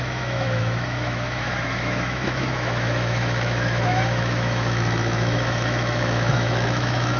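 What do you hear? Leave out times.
A Kobelco SK03 excavator's diesel engine running steadily while the machine works its bucket through rubble and roots. A few sharp knocks and clunks sound over it.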